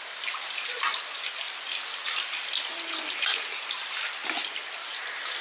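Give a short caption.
Metal spatula scraping and knocking in a steel wok while serving cooked millet flour dhido onto steel plates, with a few sharp metallic clinks.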